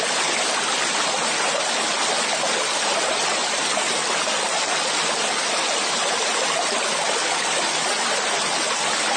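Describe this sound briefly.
Shallow stream running steadily over rocks.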